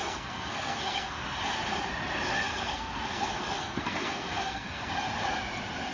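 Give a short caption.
V-set double-deck electric intercity train running through at speed close by: a rushing rumble of wheels on rails with repeated clatter over the rail joints and a high steady whine.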